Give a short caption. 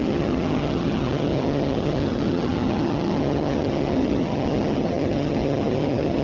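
Steady, loud rushing noise with no distinct events.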